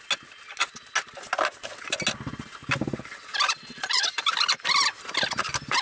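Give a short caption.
Irregular clicks, knocks and short squeaky rubbing sounds of hands working around a bandsaw and rough old barn-wood beams.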